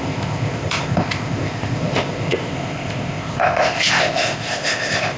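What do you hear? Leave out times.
A cooking utensil scraping and rubbing against a pan while butter and flour are stirred together.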